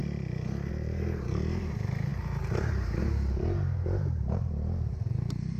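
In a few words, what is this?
dirt bike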